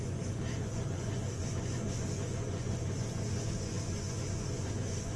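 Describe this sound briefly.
Bench pillar drill running steadily with a wire wheel in its chuck, scrubbing a metal carburettor part held against it: a steady motor hum under a high, hissing scrape.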